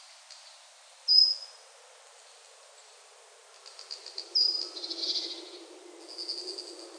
Sound effects > Animals
Birds singing in the forest